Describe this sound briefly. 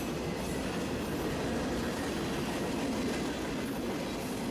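Mixed freight train of tank cars and boxcars rolling past close by: a steady loud rumble and rattle of steel wheels on the rails, with brief high-pitched wheel squeals several times.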